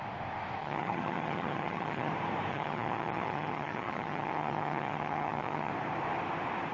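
Steady rushing noise with a faint low hum under it; about a second in it turns slightly louder and brighter.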